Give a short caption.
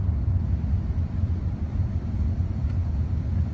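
Steady low rumble of engines and airflow inside the cabin of an Airbus A380-800 on approach.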